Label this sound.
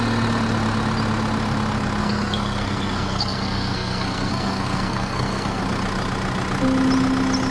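tractor engine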